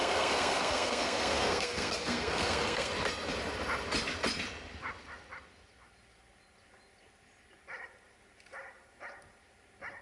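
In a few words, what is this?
diesel railcar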